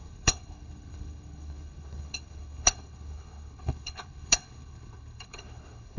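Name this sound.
wrench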